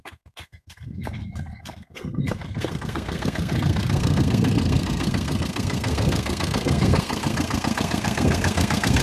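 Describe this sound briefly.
Pasquali 991 tractor's diesel engine running as the tractor drives around.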